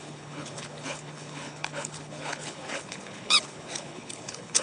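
Pitbull puppy giving one short, high-pitched squeak-like whine about three and a half seconds in, over faint rustling and handling noise.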